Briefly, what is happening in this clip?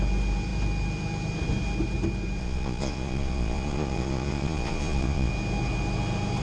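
Race-modified Nissan March's engine idling steadily, heard from inside the stripped cabin.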